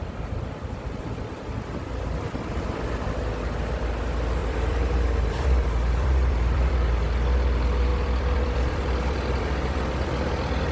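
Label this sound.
tractor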